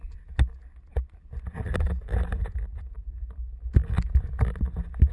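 Snow scraping and hissing under a rider being towed up a groomed T-bar lift track, over a low wind rumble on the microphone. Several sharp knocks come through, a few at the start and a cluster near the end.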